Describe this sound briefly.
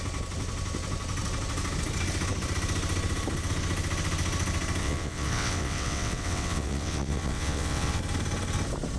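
Engine of a small vehicle running steadily while it drives along, heard from on board, a low even rumble with road noise.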